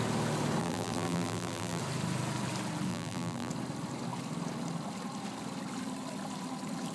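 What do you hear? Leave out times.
Small boat's outboard motor running steadily at low speed, with light water noise.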